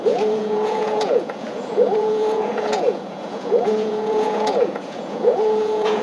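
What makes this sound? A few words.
mechanical whine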